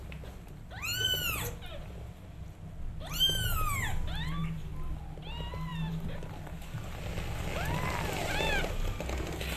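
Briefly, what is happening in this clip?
Newborn kittens mewing.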